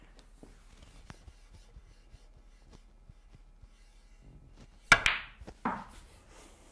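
Snooker shot: a sharp click of hard balls colliding about five seconds in, the loudest thing here, with a short ringing tail. A second, softer click follows under a second later, as the cue strikes the cue ball and the cue ball hits a red in the pack.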